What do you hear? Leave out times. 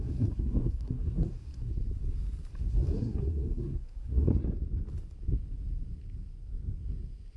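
Wind buffeting the microphone and dry grass brushing past while walking through a field, a dense rumble that swells and eases.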